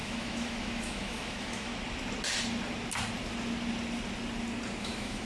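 Steady machinery hum with a low held tone, and two brief sharp scrapes a little under a second apart near the middle as a butcher's knife cuts along a pork carcass's ribs.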